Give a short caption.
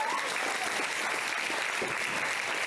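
Audience applauding steadily.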